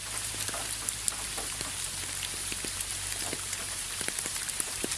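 Steady rain with many scattered drops ticking close by.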